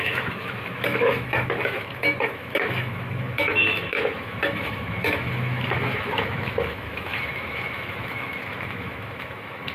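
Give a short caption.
A spatula stirring and tossing egg and chicken pieces in a hot pan, with frequent scrapes and clacks against the pan over a steady sizzle.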